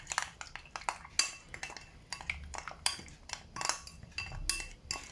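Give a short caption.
Metal spoon stirring a thick spice marinade in a small glass bowl.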